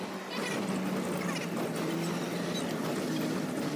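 Motor vehicle running along a hilly road, heard from on board: steady engine and road noise with a low engine tone that shifts in pitch. Near the end the sound changes abruptly to a deeper low rumble.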